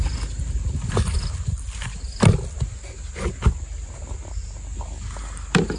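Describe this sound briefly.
Hands rubbing a wet chili-and-oil marinade into a whole raw fish: irregular soft squelches and taps.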